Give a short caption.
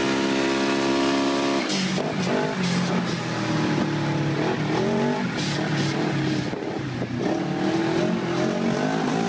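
Polaris RZR 900 Turbo side-by-side's engine under hard acceleration.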